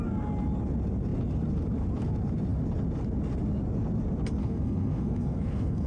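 Steady low roar heard inside the cabin of an Airbus A340-600 climbing just after takeoff: its four Rolls-Royce Trent 500 engines at climb power with the rush of air past the fuselage.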